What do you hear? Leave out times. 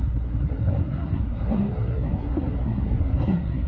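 JR Central 313-series electric train running at speed, heard from the leading car: a steady low rumble with a faint steady whine, and frequent clicks of the wheels over rail joints.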